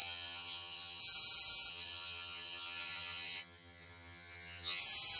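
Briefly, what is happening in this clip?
Cicada singing.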